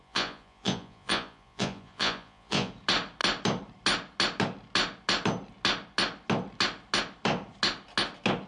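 Hammer blows striking a glowing steel billet on an anvil while a Japanese sword is forged, in a steady rhythm of a little over two sharp blows a second.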